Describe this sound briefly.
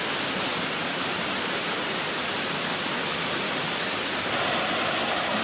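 Waterfall on the Agura River.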